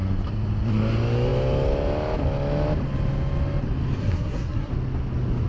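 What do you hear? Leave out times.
Suzuki GSX-R1000R's inline-four engine heard from inside the rider's helmet, with wind noise. It cruises steadily.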